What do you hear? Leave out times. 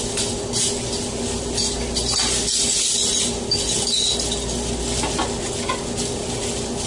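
Dry raffia strands and sneezeweed stems rustling and crackling as they are handled and tucked into the arrangement, with scattered light clicks.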